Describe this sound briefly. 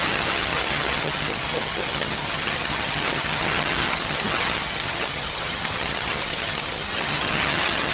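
Hamburger patties sizzling and fat crackling as it drips into open charcoal flames that flare up under them, swelling louder several times.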